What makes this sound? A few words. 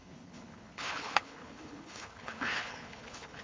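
vegetable chopping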